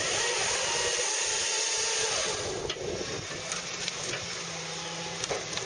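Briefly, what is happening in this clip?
Fiberpac 370B brash baler on a John Deere 1490D base machine working.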